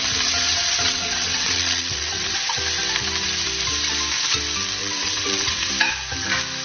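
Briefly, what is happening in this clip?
Chopped vegetables and spinach sizzling in hot ghee in a ceramic frying pan as more are dropped in by hand.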